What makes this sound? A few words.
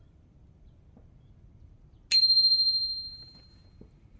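bell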